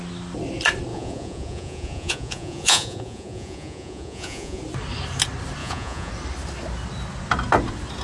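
Sharp metallic clicks and clinks of a disc brake caliper and its pads being handled and fitted over the rotor: two loud clicks about one and three seconds in, and a few fainter ones later.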